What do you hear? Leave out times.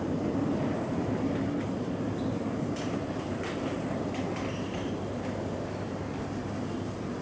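MTR M-Train metro train running through an underground station without stopping, heard behind platform screen doors.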